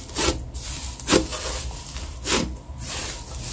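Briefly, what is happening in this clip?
Fluffy clay slime being pressed and patted by hand on a table.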